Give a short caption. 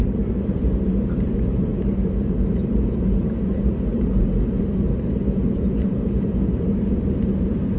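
Cabin noise of an Airbus A320neo taxiing: a steady low rumble from the engines at idle with a steady hum.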